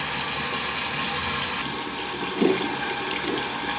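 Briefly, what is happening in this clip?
Tap water running into a sink while a soapy makeup sponge is rinsed in the stream.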